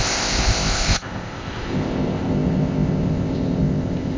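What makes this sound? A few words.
wind noise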